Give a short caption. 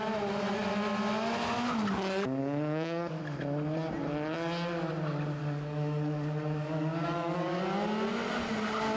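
Rally car engine revving up and down hard, with tyres squealing.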